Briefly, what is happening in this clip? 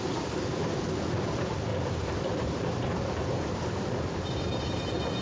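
A moving escalator running with a steady low rumble.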